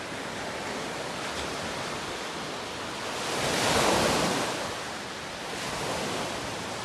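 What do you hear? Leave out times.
Small Lake Ontario waves breaking and washing up a sandy beach.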